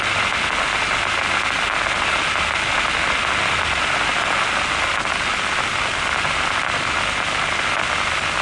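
Loudspeaker monitor of a locust's nerve-cord recording at rest: a steady static hiss with a few faint scattered clicks and no large spikes, because the eye is not being stimulated.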